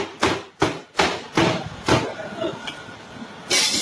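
Six quick knocks on a top-loading washing machine's drum, about two and a half a second, struck to loosen the drum from its shaft so that it can be lifted out. A brief hiss near the end.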